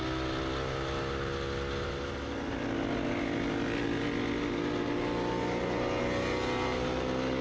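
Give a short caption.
Vintage Hodaka two-stroke motorcycle engine running under way, heard from the rider's seat. Its pitch climbs repeatedly as it pulls through the gears and drops back at each shift.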